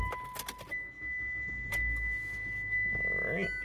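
A thump and a few clicks, then the 2010 Mitsubishi Galant's engine cranking and catching about two seconds in, settling into a steady idle. A thin, steady high tone runs through it.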